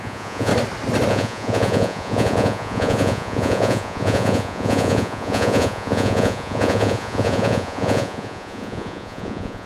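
Train wheels clattering in an even rhythm over rail joints, a little under two beats a second. The clatter builds up about half a second in and fades away near the end.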